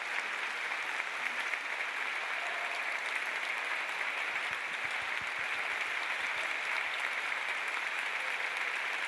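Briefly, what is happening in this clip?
A large audience applauding steadily, a dense, even clapping that neither builds nor fades.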